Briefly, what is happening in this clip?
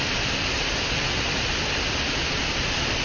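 Steady, even hiss of background noise, the recording's noise floor, with no other sound standing out.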